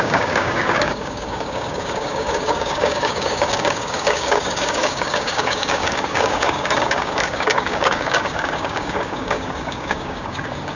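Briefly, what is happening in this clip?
Garden-railway model train running on outdoor track: a fast, steady mechanical clatter with many small clicks from the wheels and running gear.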